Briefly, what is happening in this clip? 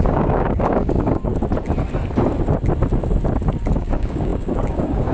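Wind buffeting the microphone of a camera moving along at riding speed.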